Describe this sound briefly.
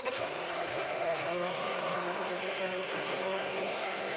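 High-revving drag-racing engine.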